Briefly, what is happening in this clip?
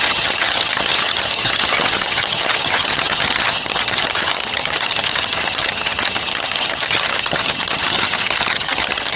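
Steady rain pattering, a dense hiss of fine random drop ticks.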